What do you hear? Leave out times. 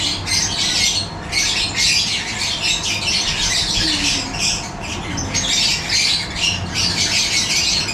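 Masked (personata) lovebirds chattering and squawking, a constant high-pitched stream of calls with no pauses.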